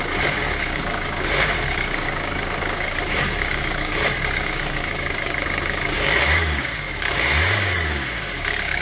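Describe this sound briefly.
Hyundai i40 1.7 diesel engine idling after its alternator clutch pulley was replaced, a fix the owner judges successful, with the squeal gone.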